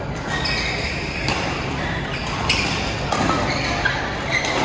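Badminton rally: rackets hitting the shuttlecock, several sharp hits about a second apart, with the reverberation of a large sports hall.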